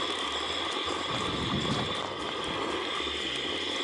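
Steady wind noise on the microphone, with an uneven low rumble from gusts.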